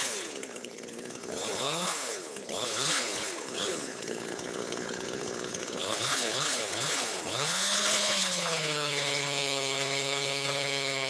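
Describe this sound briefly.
Ported, muffler-opened Chinese-clone 62 cc two-stroke chainsaw, tuned to about 13,000 RPM, revved in several short blips.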